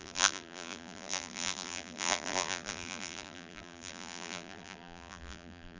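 Foil trading-card pack being torn open and crinkled by hand: a run of irregular crackles, loudest about half a second in and again around two and a half seconds in, dying down after about four and a half seconds.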